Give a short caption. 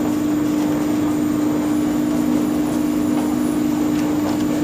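Steady electrical hum with a fan-like rush from a washing machine's control cabinet, holding two low tones at an even level.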